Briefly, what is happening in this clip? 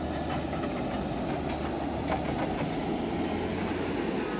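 CAT 140M motor grader's diesel engine running as the grader drives along a dirt road. The sound grows louder as the grader comes close.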